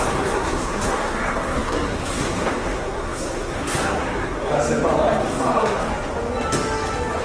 metro koto
juL : inside the metro station of pere lachaise, a koto player creating a contrasted ambience withe the surrounding casual sounds. time for a sharawadji effect...